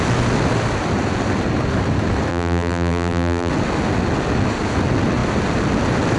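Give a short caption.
Wind rushing over the microphone with the low drone of a Dynam Waco RC biplane's electric motor and propeller.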